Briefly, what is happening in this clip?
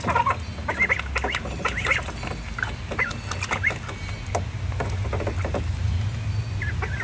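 Ducklings calling with many short, high peeps and quacks, over light splashing of water in a shallow plastic kiddie pool. A steady low rumble runs underneath.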